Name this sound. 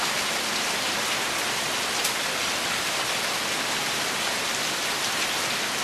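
rain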